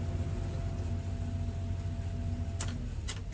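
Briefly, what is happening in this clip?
Sumitomo excavator's diesel engine idling with a steady hum.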